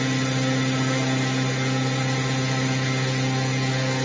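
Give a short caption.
CNC stone-machining spindle grinding a stone countertop slab under a water spray: a steady mechanical hum and whine.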